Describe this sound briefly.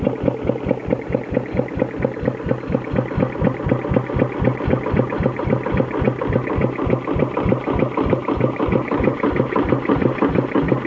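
Vintage single-cylinder stationary engine running steadily, with an even, rapid beat of firing strokes.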